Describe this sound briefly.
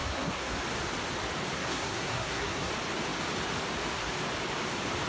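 Muddy floodwater rushing steadily down a wadi channel in spate after heavy rain, a constant even rush of water.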